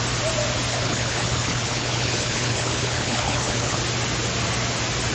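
Steady, even hiss with a low hum underneath, unchanging throughout.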